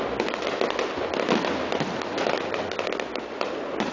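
Aerial firework shells bursting in a rapid barrage: many sharp bangs in quick, irregular succession.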